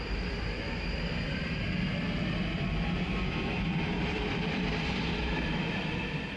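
London Underground Northern line train running on the track, a steady rumble with a faint whine that builds toward the middle and fades near the end.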